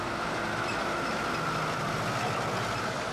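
Diesel engines of a John Deere 6130R and a Zetor Forterra tractor running steadily under load, each pulling a trailer loaded with 2 tons; the sound swells a little in the middle and eases near the end.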